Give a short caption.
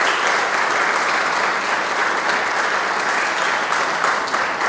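Audience applauding.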